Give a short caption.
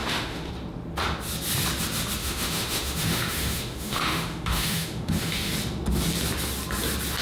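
Mob griptape being rubbed and pressed onto a skateboard deck by hand: a run of short gritty rubbing strokes.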